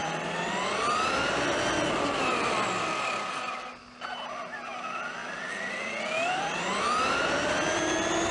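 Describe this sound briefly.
Traxxas E-Maxx electric RC monster truck driving.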